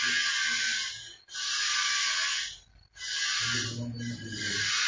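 Sandpaper rubbed by hand along a pine board, a rasping hiss in long back-and-forth strokes of about a second and a half each, with a brief break between strokes.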